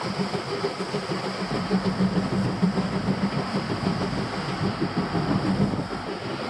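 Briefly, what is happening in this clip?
Steam locomotive C11 325 and its coaches running at speed on the track beside the road, a steady train running noise with some rail clatter. It is mixed with the tyre and engine noise of a Mitsubishi Lancer Evolution IX MR driving alongside.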